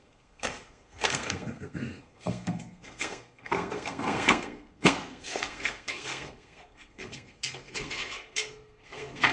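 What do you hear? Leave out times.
Screwdriver and hand-handling noises on the scanner of an Océ PlotWave 300 wide-format printer: scattered clicks, knocks and rattles of metal and plastic cover parts, coming in irregular bursts with quieter gaps between them.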